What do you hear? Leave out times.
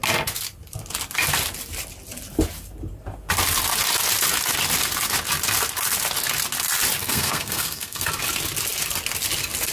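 A thin plastic parts bag being cut with scissors.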